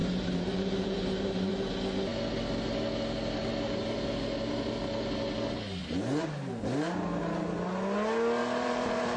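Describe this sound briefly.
Sports-prototype race car engines.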